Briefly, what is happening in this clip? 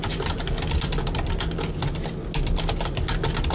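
Computer keyboard being typed on in short, irregular runs of light key clicks, fairly quiet.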